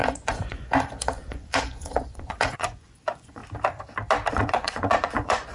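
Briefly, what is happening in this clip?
Small screwdriver backing screws out of a hard plastic display base.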